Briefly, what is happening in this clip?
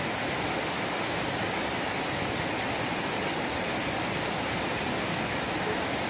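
Water pouring down a small weir spillway into a fast river current: a steady, unbroken rush.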